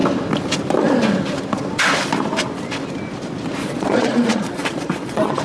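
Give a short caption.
Tennis ball struck back and forth in a baseline rally on a clay court.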